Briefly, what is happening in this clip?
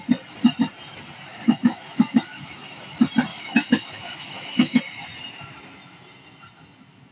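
Wheels of a passing Pasundan passenger train's economy coaches clacking over rail joints.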